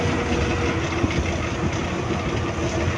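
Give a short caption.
Steady running noise of a moving road or rail vehicle heard from inside, with a continuous low hum.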